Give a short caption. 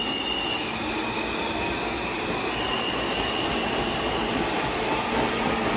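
R160B subway train moving along the tracks.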